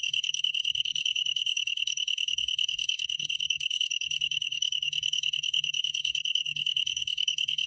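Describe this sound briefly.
Long-tailed tree cricket (긴꼬리, Oecanthus longicauda) singing one continuous, even trill with no breaks. The recording was made at 26 °C, a temperature that sets the trill's pulse rate.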